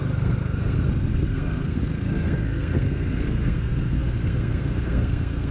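BMW G 310 GS single-cylinder motorcycle running steadily on the move, with wind rush on the microphone.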